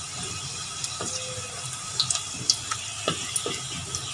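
Egg pakoras deep-frying in hot oil in a kadai: a steady sizzle with scattered pops and crackles, and light clicks of a steel spoon turning the fritters.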